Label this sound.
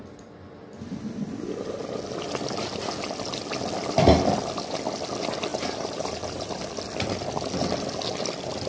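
boiling curry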